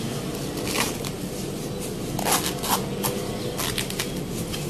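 Hands handling a crocheted coin purse with a sewn-in zip: soft rustling with several short scratchy rasps, the loudest about two and a half to three seconds in, over a steady low hum.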